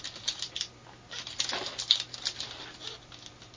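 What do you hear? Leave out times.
Packaging being handled.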